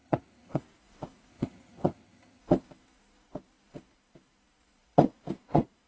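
Marker pen writing on a whiteboard: a string of short, faint taps as the tip strikes the board stroke by stroke, with a quicker run of three about five seconds in.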